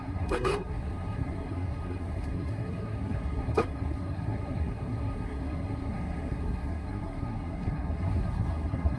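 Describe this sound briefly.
Cabin sound of a front-engined Hino AK intercity bus running at speed: a steady low engine and road rumble. A vehicle horn sounds over it.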